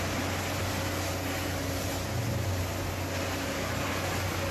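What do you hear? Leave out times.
Carpet extraction machine running.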